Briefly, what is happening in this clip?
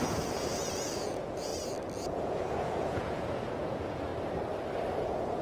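Surf washing up a sandy beach, a steady rushing of breaking waves, with wind buffeting the microphone.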